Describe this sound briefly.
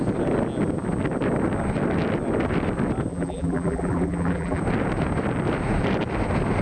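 Wind buffeting the microphone.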